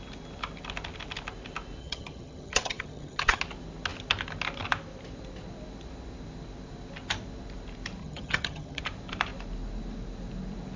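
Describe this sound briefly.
Typing on a computer keyboard: bursts of key clicks with short pauses between them.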